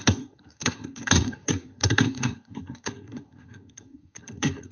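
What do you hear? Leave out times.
Hot Wheels die-cast toy car pushed back and forth by hand on a hard tabletop.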